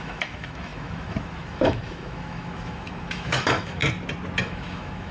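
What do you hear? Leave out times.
Kitchen utensils clattering.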